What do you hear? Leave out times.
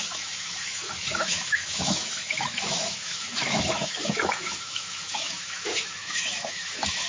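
Kitchen tap water splashing into a plastic basin of leafy greens in a stainless steel sink. It comes in spells.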